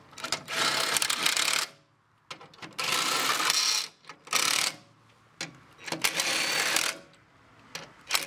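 Cordless impact driver run in five separate bursts of about a second each, tightening the bolts of a second safety clamp on the backhoe loader's lift-arm cylinder.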